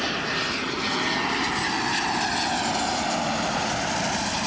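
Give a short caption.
Twin-engine business jet on landing approach.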